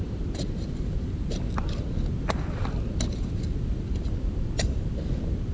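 Hand digging: sharp, irregular knocks of a digging tool striking earth and tubers, about one a second, over a steady low rumble.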